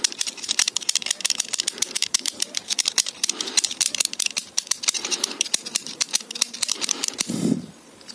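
Small knife blade scraping the metal switch contacts of a microwave oven's timer/thermostat to clean them, in quick scratchy strokes several times a second, stopping about seven seconds in.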